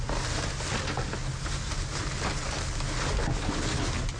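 Rustling and crinkling of a trash bag and small discarded items being handled and shifted, a dense irregular crackle with scattered clicks, over a steady low rumble.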